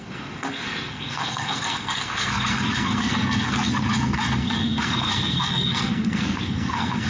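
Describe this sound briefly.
Wire balloon whisk beating mango pulp into warm milk in a steel saucepan, its wires ticking rapidly against the pan over a wet swishing.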